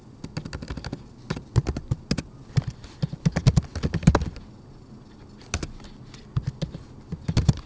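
Typing on a computer keyboard, quick runs of key clicks broken by short pauses.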